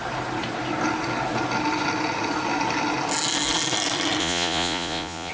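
Water draining fast out of a bathroom sink basin after the stopper is opened, running freely down a drain and P-trap just cleared of a slow-draining clog. A louder rush comes about three seconds in as the last of the water goes down.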